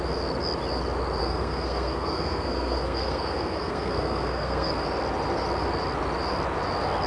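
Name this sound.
cricket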